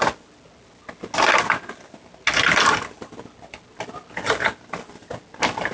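Paper pages of a handmade journal being turned and handled: about four short, soft paper rustles roughly a second apart, with near silence between them.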